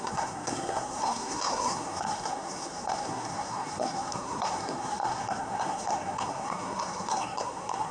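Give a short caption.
Hoofbeats of a horse trotting on an indoor arena's sand footing: a regular run of soft footfalls.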